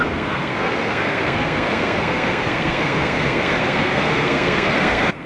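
Wind rushing over the microphone, a steady noise that cuts off abruptly about four and a half seconds in.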